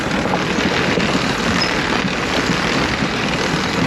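Steady rolling noise of a bicycle towing a caravan trailer over concrete, with scattered small rattles and clicks.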